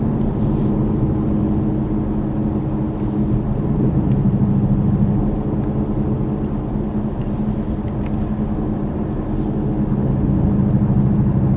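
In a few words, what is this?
car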